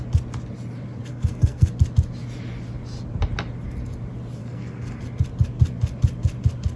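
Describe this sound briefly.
Foam ink blending tool dabbing and rubbing distress ink onto paper through a cloud mask, in runs of quick soft taps and scuffs with short pauses between, and a few sharper clicks. A steady low hum runs underneath.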